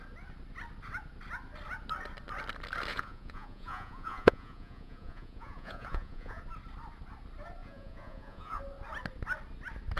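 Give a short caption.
Several dogs barking and calling over one another, a constant scatter of short, high-pitched calls.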